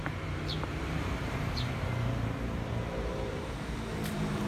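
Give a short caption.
Motor vehicle traffic: a steady low rumble.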